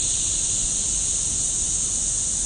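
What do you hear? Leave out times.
A steady chorus of insects: an unbroken high-pitched buzz in two layers, the upper one shriller and louder, over a faint low rumble.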